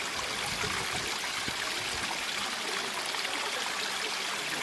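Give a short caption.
Steady running, trickling water with faint bird calls.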